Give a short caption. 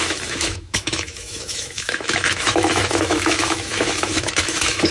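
Hands crushing and crumbling blocks of reformed gym chalk: dense, crunchy crackling and powdery crumbling that comes in bursts, with brief pauses between handfuls.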